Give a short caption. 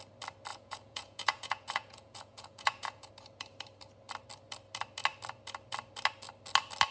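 Wired computer mouse's left button drag clicked, a fingertip dragged across it to make rapid clicks.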